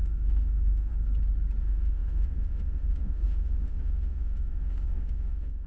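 Steady low engine and road rumble heard inside the cabin of a Mitsubishi Delica Starwagon camper van as it rolls along the road shoulder to park.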